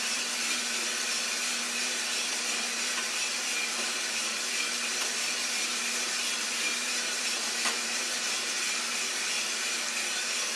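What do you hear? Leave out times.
Iroster600 roaster running steadily: a constant motor hum under a rushing fan noise, with a few single sharp clicks.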